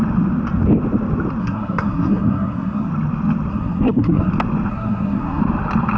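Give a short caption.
Underwater pool sound during an underwater hockey game: a steady muffled water noise with frequent sharp clicks and knocks from sticks and the puck on the tiled pool bottom.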